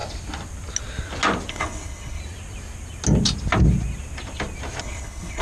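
Scattered knocks and clicks of metal hardware against an aluminum diamond-plate truck toolbox as a nut is worked on by hand onto a J-hook bolt. There is a sharp click about a second in, then two heavier knocks between three and three and a half seconds in.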